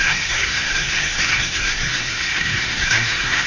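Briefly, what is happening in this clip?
Skis sliding and scraping over packed snow on a downhill run: a steady hiss that swells and eases, over a low rumble of wind on the microphone.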